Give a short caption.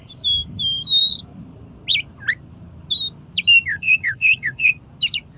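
Oriental magpie-robin singing loudly and without pause.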